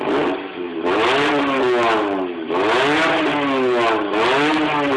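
Honda Stream RN1's 1.7-litre four-cylinder engine revved through a custom race muffler. The exhaust note comes in with a short blip, then rises and falls in pitch about three times.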